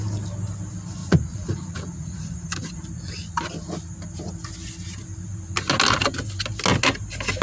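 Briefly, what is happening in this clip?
Hard plastic knocks and rattles as a cabin air filter is seated and its black plastic cover is handled and fitted into the filter housing.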